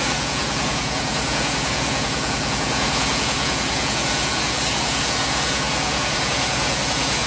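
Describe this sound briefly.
Homemade band saw mill running steadily while its blade rips a teak plank lengthwise.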